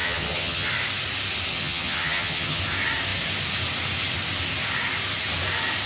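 Sliced onions frying in coconut oil in an aluminium kadai, a steady sizzling hiss, with one light tap of the spoon on the pan at the start.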